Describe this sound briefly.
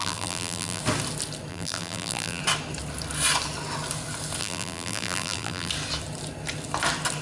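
Wooden spatula stirring and folding thick mor kali (rice and sour-curd dough) in a stainless steel pot, with scattered soft scrapes and knocks against the pot. A low steady hum runs underneath.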